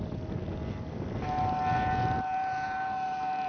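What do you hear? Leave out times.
RC model SBD Dauntless warbird's propeller engine on a fast, very low pass.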